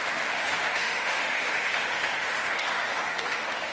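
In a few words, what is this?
audience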